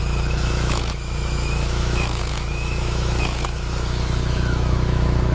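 Corded rotary hammer drill hammering a masonry bit into concrete, drilling an anchor bolt hole. It stops about three and a half seconds in, leaving a steady engine hum.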